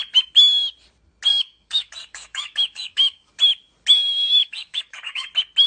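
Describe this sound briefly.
Cockatiel chirping and warbling in a fast run of short, high chirps, repeating one clear whistled note over and over.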